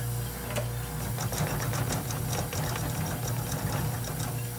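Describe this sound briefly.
Vacuum investing machine running, its pump and vibrating table humming steadily as the freshly poured investment in the flask is degassed under the bell jar.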